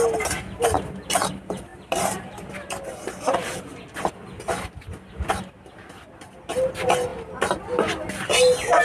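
Metal spatula scraping and knocking against a steel wok in repeated strokes as gram flour is stirred and dry-roasted. A hen clucks now and then, near the start and again about six and a half to eight and a half seconds in.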